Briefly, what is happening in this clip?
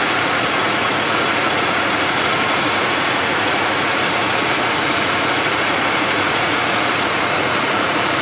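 Engine running steadily, driving the hydraulics of an under-bridge work platform as its lattice tower is tilted out over the bridge rail.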